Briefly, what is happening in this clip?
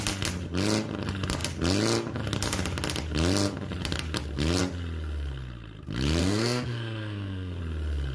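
BMW F30 320i's N20 turbocharged four-cylinder engine revved in the stationary car through an aftermarket stainless-steel full exhaust with its valves open in racing mode.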